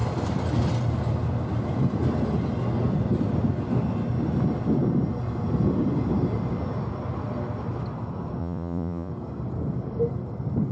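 Intermodal freight train's container cars rolling past, a steady low noise of steel wheels running on the rails that eases off somewhat toward the end as the train's tail moves away.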